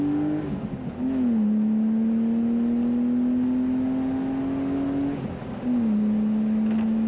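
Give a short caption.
BMW E36 M3's straight-six, heard from inside the cabin, pulling hard from a clutch-drop launch with the rear tyres spinning.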